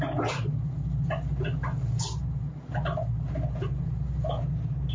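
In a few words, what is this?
machine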